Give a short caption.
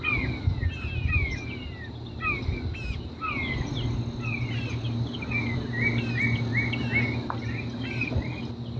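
Wild birds chirping in a marsh chorus.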